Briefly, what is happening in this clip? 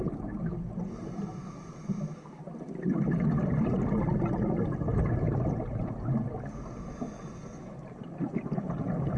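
A scuba diver breathing through a regulator, heard underwater through a camera housing.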